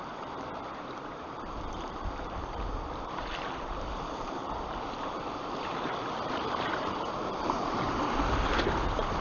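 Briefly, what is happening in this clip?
Fast river water rushing and splashing through a rapid around a canoe, a steady rushing noise.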